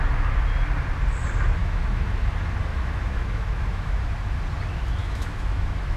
all the mornings of the ... - jul 26 2013 friday 05:34
Maribor, Slovenia, 26 July 2013